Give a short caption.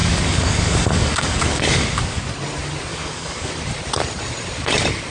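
Football being kicked.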